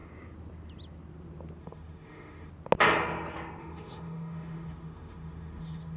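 A horse close by blows out hard through its nostrils once, about two and a half seconds in: a sudden rush of air that fades over about a second. Small birds chirp briefly in the background a few times.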